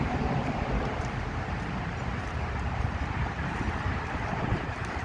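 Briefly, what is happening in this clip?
Road traffic with wind on the microphone.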